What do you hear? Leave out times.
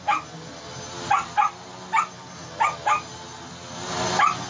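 An upright vacuum cleaner runs on carpet with a steady drone. It alternates with a small dog's sharp, high barking, fired in quick volleys of several barks whenever the vacuum's noise drops low: the dog barking at the vacuum.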